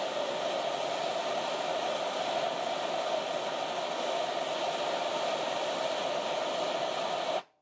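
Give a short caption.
Handheld gas torch burning steadily, its flame held on an aluminum joint to keep a braze puddle molten.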